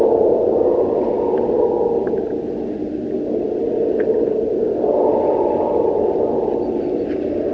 metal wire fence in Nida Lithuania